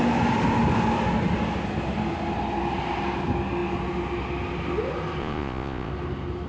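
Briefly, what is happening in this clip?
A two-car Metra commuter train, led by a sloped-nose EMD F40PHM-2 diesel locomotive pulling bilevel coaches, approaches, passes close at speed and pulls away, with engine and steel wheels running on the rails.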